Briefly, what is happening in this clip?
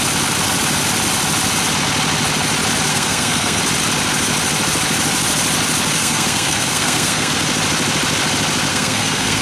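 Large band sawmill running steadily, its blade ripping a gmelina log lengthwise into slabs.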